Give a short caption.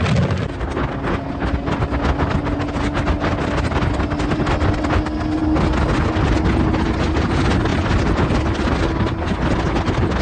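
Motorcycle riding at road speed: wind buffeting the microphone over a steady engine hum.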